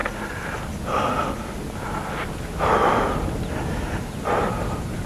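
A mountain biker breathing hard while pedalling, with about five heavy exhales, the loudest about two and a half seconds in, over a steady low rumble of tyres on the dirt trail. A few light rattling clicks come near the start.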